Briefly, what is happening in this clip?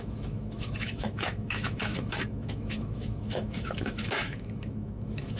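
A deck of tarot cards being shuffled by hand: long runs of quick, sharp card clicks and flicks in clusters, with brief lulls.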